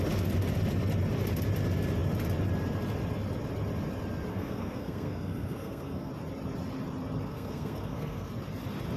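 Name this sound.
bus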